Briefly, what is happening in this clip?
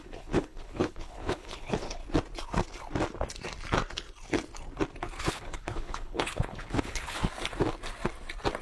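Frozen flavoured ice being bitten and chewed close to a clip-on microphone.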